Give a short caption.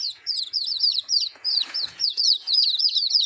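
Newborn chicks peeping without a break.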